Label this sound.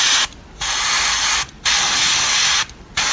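airbrush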